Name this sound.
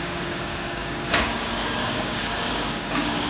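metal baler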